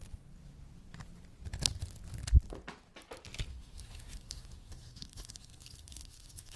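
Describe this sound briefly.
A small knife cutting and scraping through dry, hard soap, with crisp crackling and crunching as thin slices and small cubes break off and crumble. The scraping comes in irregular stretches, with a few sharp snaps louder than the rest.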